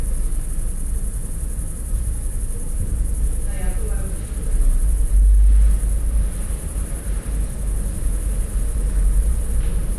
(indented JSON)
{
  "title": "Berlin Bürknerstr., backyard window - Hinterhof / backyard ambience",
  "date": "2021-07-28 22:44:00",
  "description": "22:44 Berlin Bürknerstr., backyard window\n(remote microphone: AOM5024HDR | RasPi Zero /w IQAudio Zero | 4G modem",
  "latitude": "52.49",
  "longitude": "13.42",
  "altitude": "45",
  "timezone": "Europe/Berlin"
}